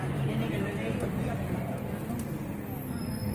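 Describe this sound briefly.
Road traffic on a multi-lane street.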